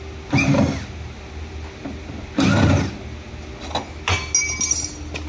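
Cordless drill driver spinning Phillips screws out of a sheet-metal air-conditioner evaporator box cover in three short bursts, with a ringing metallic clink near the end.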